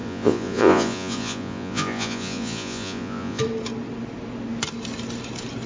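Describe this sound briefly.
Wire whisk stirring liquid custard batter in a glass bowl, its wires clicking now and then against the glass.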